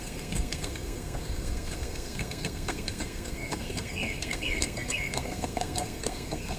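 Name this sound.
bamboo tapping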